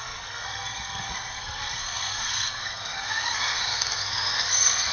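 The sound decoder of an N-scale Bachmann GP40 diesel locomotive plays the diesel engine start-up through its tiny speaker. The engine sound runs steadily, climbs in pitch from about one and a half seconds in, and levels off near the end.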